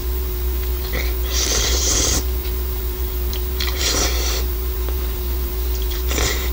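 Slurping instant rice noodles: four short hissy slurps, the longest about a second in and another about four seconds in.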